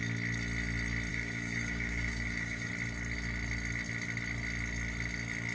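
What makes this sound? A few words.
vacuum pump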